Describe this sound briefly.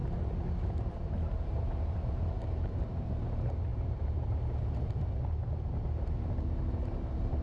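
Polaris RZR 900 Trail side-by-side's parallel-twin engine running under way on a gravel trail.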